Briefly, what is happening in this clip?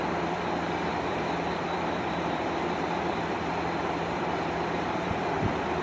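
Limited express diesel railcar standing with its engine idling: a steady, even hum that does not change.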